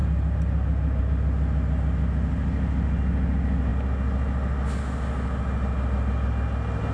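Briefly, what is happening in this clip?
KiwiRail DL-class diesel-electric locomotive leading a freight train.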